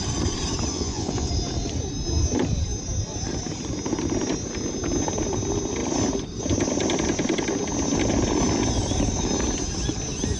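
Radio-controlled scale rock crawler's small electric motor and geartrain running in stretches of a few seconds as the truck climbs a rock slab, with a couple of sharp clicks. A steady high insect drone runs underneath.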